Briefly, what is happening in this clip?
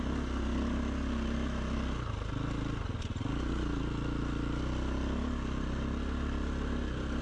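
Dirt bike engine running throughout, its revs rising and falling as the bike is ridden off-road.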